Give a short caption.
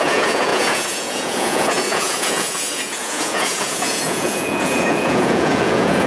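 Train cars rolling past, wheels clicking over rail joints, with a thin high-pitched wheel squeal now and then.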